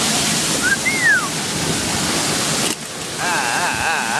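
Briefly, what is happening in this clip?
Steady rushing of a creek cascade pouring over rock into a pool.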